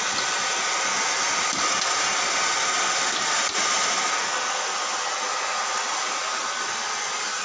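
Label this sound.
hair dryer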